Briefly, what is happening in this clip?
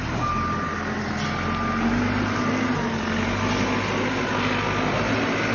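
Diesel engine of a Case 432E backhoe loader running steadily under load as its front bucket pushes and spreads corn-stalk bedding.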